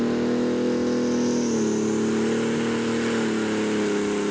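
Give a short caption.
Limited Super Stock pulling tractor's turbocharged diesel engine at full throttle under load during a pull.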